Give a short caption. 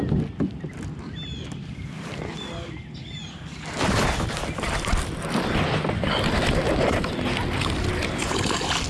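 Lake water lapping and splashing against a kayak hull, with scattered knocks and clicks of gear being handled.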